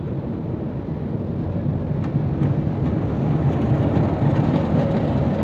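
Diesel locomotive running as it approaches, its low rumble growing gradually louder, with a couple of faint clicks about two seconds in.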